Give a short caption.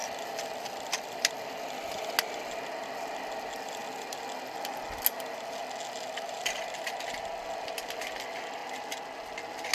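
Metal clicks and clinks of a zipline trolley, carabiners and lanyard being handled and clipped onto the steel cable, over a steady mechanical whirring hum.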